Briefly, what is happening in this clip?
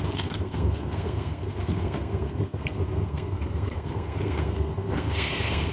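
Thick fruit smoothie pouring from a blender jug into a glass over ice cubes, splattering and glugging.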